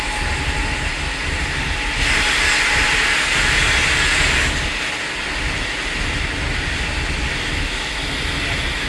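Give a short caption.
Intercity passenger train running along the track, a steady rumble.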